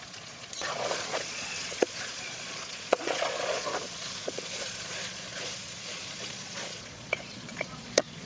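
Chicken pieces and coriander leaves sizzling in a large pot while a perforated metal skimmer stirs them. The sizzling gets louder about half a second in, and sharp clicks of the spoon against the pot come now and then, several close together near the end.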